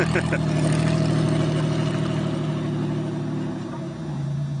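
An old Buick sedan's engine pulling steadily under throttle as the car drives off down a dirt track. Its note drops and eases slightly about four seconds in.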